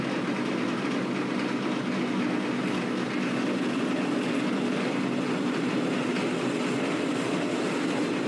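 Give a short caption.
Metal lathe running steadily while the tool takes a turning cut along a steel shaft for R8 tooling, under flood coolant.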